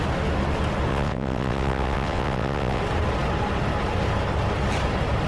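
Steady low outdoor rumble, with one brief thump about a second in and a faint click near the end.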